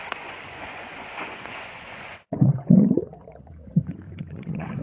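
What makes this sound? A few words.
water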